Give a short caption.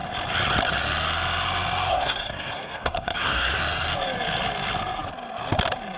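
Onboard sound of a Team Associated B5M 1/10-scale electric 2WD RC buggy racing on dirt: its electric motor whining up and down in pitch with the throttle, tyres scrubbing the dirt, and frequent sharp knocks from bumps and jump landings.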